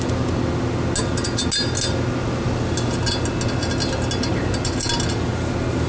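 A few faint, scattered metal clicks and clinks as small screws and parts are handled and fitted against a metal valve body, the loudest about one and a half seconds in.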